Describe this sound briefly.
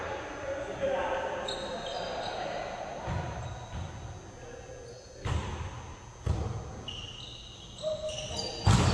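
Volleyball rally in a large gym: repeated sharp hits of the ball off players' hands and arms, ringing in the hall, with players' indistinct calls and chatter.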